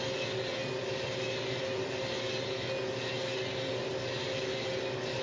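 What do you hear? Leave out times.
Small drum coffee roaster running: a steady mechanical hum from its drum motor and fan, with an even hiss over it.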